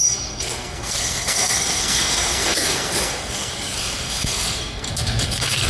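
Metal shopping carts clanking as one is pulled free from a nested row, then rattling as it is pushed along the floor, with a sharp clank about a third of half a second in and a few more knocks later.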